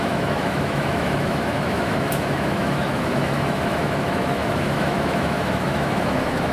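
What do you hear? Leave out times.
Farm tractor diesel engine idling steadily.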